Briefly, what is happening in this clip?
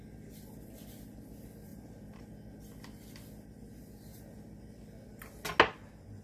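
A few sharp knocks of a whole fish and a kitchen knife against a wooden cutting board while the fish is handled and scored.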